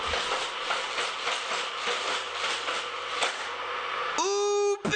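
Hot Wheels Criss Cross Crash track running: its motorized boosters whir steadily while die-cast cars clatter and rattle through the plastic track and loops. About four seconds in, a high, drawn-out vocal cry rises over it and falls away.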